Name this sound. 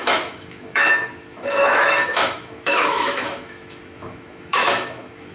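spoon and pan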